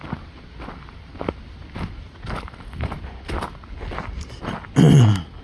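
Footsteps on a dirt-and-gravel driveway, a steady walking pace of about two steps a second. About five seconds in comes one short, loud vocal sound from the walker.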